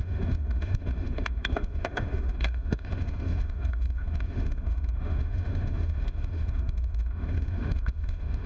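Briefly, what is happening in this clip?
Steady low rumble of wind buffeting the microphone while riding a cyclocross bike, mixed with tyre and road noise.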